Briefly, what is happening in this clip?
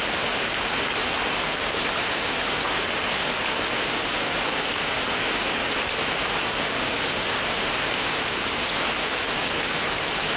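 Steady rain falling on a surface, an even hiss with now and then a single drop ticking out above it.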